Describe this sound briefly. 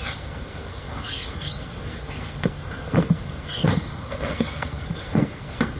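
Halved green papayas being washed by hand in a stainless steel basin of water: water splashing and sloshing as the fruit is rubbed.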